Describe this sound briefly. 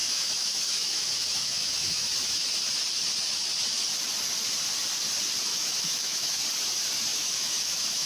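Muddy floodwater from a flash flood rushing down a stony gully, a steady loud rush of water.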